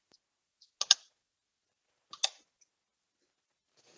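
Clicks from someone working a computer: two quick pairs of sharp clicks, one about a second in and one about two and a half seconds in.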